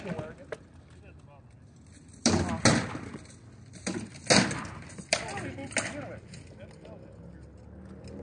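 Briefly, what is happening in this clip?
Rattan swords hitting shields and armour in SCA heavy-weapons sparring: sharp cracks and clacks in short flurries of a few blows each.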